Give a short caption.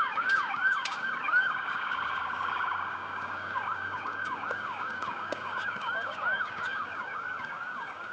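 Emergency vehicle siren: a long wail falling in pitch.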